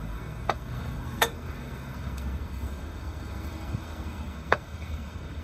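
Three sharp clinks of metal cutlery against a ceramic plate: one about half a second in, a louder one soon after, and one near four and a half seconds in, over a steady low background rumble.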